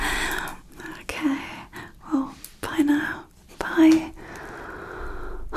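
A woman whispering close to the microphone in short breathy phrases. Near the end comes a long, loud sigh.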